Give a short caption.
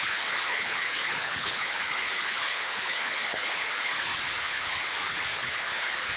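Heavy rain falling steadily on rooftops and foliage, an even hiss of downpour.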